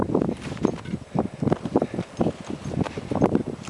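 A climber's boots crunching on glacier snow in a steady run of footsteps while walking downhill.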